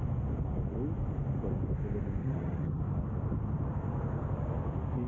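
Kawasaki Z650's parallel-twin engine running steadily under way.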